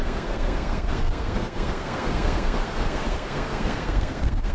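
Heavy ocean surf: big waves breaking and washing in foam, a dense continuous rush with a deep rumble, with wind buffeting the microphone.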